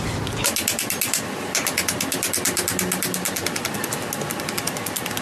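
Fingers tapping rapidly on the face and temples in a facial tapping massage, the long stiletto nails clicking sharply with each tap, about ten taps a second. A short run comes about half a second in, then after a brief pause a longer run that fades out.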